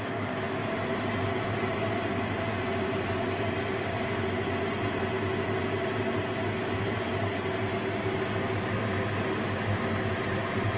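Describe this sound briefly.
A steady mechanical kitchen hum, like a motor or fan running, over soup simmering in a glass pot on a gas burner.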